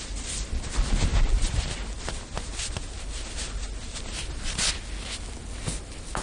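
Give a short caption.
Rubbing and shuffling of hands, cloth and feet as a patient's foot is gripped and positioned on a chiropractic table.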